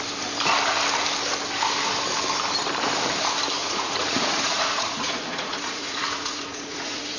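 Brooms sweeping litter of broken glass, cans and bottles across a hard floor: a steady scraping hiss with clinking glass and metal, over a faint steady hum.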